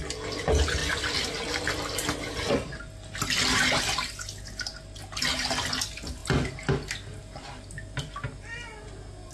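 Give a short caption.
Kitchen tap running into a sink in stop-start stretches, with a few sharp knocks of pots or dishes.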